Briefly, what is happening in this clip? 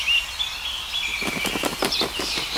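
Small birds chirping and singing over and over.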